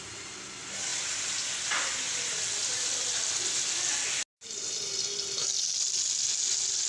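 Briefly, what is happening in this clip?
Chicken curry sizzling in a frying pan.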